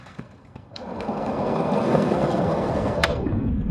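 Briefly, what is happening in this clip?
Skateboard wheels rolling on pavement, with five sharp clacks of the board popping, hitting and landing, the rolling noise swelling as the board passes close by.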